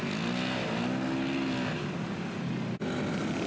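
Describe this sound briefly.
Off-road vehicle engines, a side-by-side UTV and ATVs, running loudly as they churn through mud. The engine note rises and falls several times as the throttle is worked.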